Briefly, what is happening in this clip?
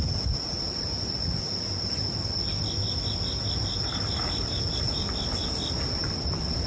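Insects singing.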